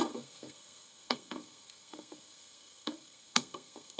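Irregular sharp metal clicks and taps of steel shift-fork arms and detent levers being handled and set into place on a Warner three-speed transmission's side cover. The loudest click comes about a quarter-second in.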